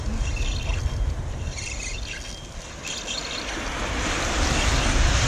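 Surf washing up on a sandy shore, swelling louder over the last two seconds, over a steady low rumble.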